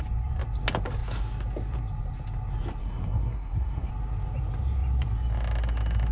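Hand working blind behind a Toyota 4Runner's headlight housing to twist out the front turn-signal bulb socket: a few light clicks and scrapes of plastic, and a longer rustle about five seconds in, over a steady low rumble.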